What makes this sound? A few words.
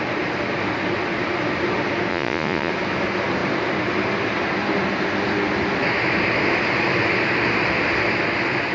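machine noise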